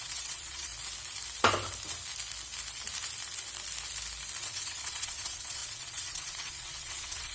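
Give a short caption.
Wheat dosa batter frying in oil on a hot griddle, a steady high sizzle.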